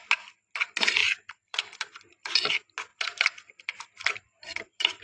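A metal utensil beating raw eggs in a steel bowl, clinking and scraping against the bowl in quick, irregular strokes.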